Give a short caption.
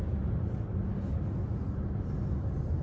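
Steady road noise and engine drone of a car travelling at highway speed, heard from inside the cabin: a continuous low rumble.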